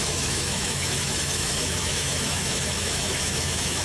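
Water running steadily from a bathroom faucet into the sink, an even hiss.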